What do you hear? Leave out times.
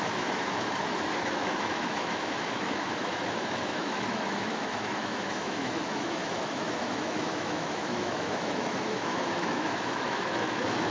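O gauge model trains running on metal track.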